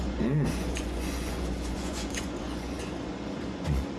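A person chewing a mouthful of breakfast taco, with a short hummed "mm" about half a second in and faint crunchy clicks. A soft low thump near the end as the taco is set down on the plate.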